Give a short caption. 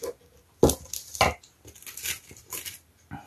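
Knocks and rattles of a small metal oil can and tools being handled and set down on a work table.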